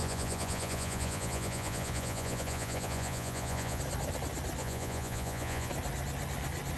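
Robinson R44 helicopter running on the ground with its main rotor turning: its six-cylinder Lycoming piston engine and rotor make a steady low hum with a fast, even beat.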